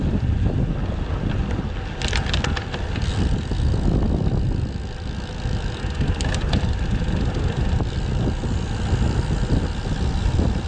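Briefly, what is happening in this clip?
Wind buffeting a GoPro's microphone while riding a road bike at speed: a heavy, uneven rumble throughout, with a few short clicks.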